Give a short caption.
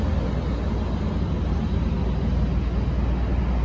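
Steady low rumble of motor-vehicle and traffic noise, with a faint constant engine-like hum.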